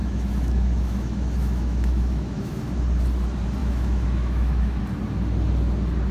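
Steady low rumble of outdoor background noise with a faint hiss above it, easing briefly twice.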